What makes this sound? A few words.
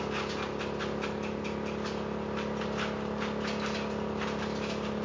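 crane engine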